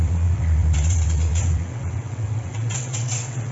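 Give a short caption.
A knife shaving the skin off a sweet potato.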